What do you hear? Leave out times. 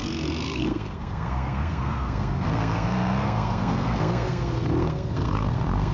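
Dirt bike engines revving hard under load on a steep climb. Their pitch swings up and down as the throttle is worked.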